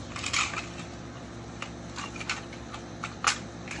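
Scattered light clicks and taps of small plastic Jollibee kiddie-meal toy cars being handled on a play mat, the sharpest one about three and a half seconds in.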